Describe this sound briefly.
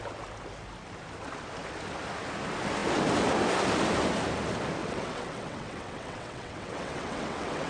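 Ocean surf.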